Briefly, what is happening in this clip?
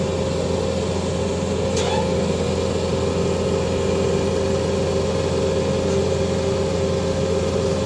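Bobcat compact track loader's diesel engine running steadily under work, with a steady higher hum over its low drone. A few sharp knocks come through it while the loader shifts a pine log onto a dump trailer.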